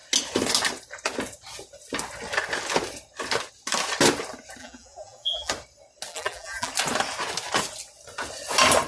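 Hard snow crab leg shells and kitchen tongs knocking and clattering against a speckled enamel stockpot as the legs are pushed down into the seafood boil. Irregular knocks, the sharpest about halfway through and shortly before the end.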